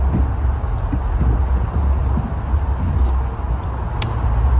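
Insects chirring steadily with a high-pitched buzz, and one faint click about three and a half seconds in.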